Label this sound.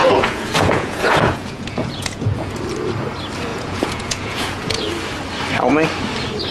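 laughter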